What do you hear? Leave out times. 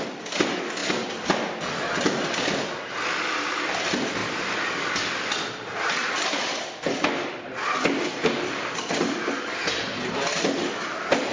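Small combat robots fighting in an arena: a continuous clatter of knocks and thuds as they drive about and bang into each other and the arena walls.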